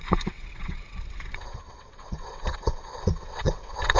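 Mountain bike rattling over a rough dirt trail: irregular sharp knocks and clatter from the bike jolting over roots and bumps, the loudest just before the end.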